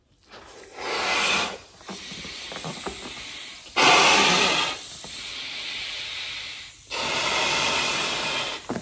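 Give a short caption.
A man blowing air by mouth into a blue disposable glove, inflating it like a balloon with about five long hard puffs and quieter hissing between them.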